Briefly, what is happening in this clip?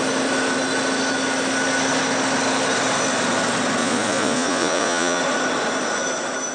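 CSX maintenance-of-way track machine running along the rails, its engine and wheels growing louder as it approaches.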